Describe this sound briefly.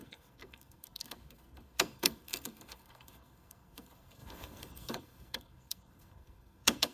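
Aftermarket Audi rings emblem being pushed into a plastic honeycomb grille, its clips snapping in with a series of sharp plastic clicks at irregular intervals.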